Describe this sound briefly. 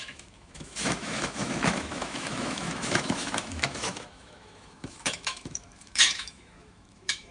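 Charcoal being added with metal tongs to a kettle grill's steel charcoal basket.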